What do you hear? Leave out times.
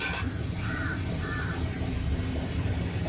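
Outdoor griddle cooking: a metal utensil clicks and scrapes against the flat iron griddle in short sharp strokes. Under it runs a steady low rumble and a thin steady high tone.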